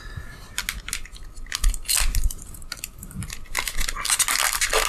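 Foil trading-card booster pack wrapper crinkling as it is taken from the box and handled. From about four seconds in it becomes a dense, louder crinkling and tearing as the pack is torn open.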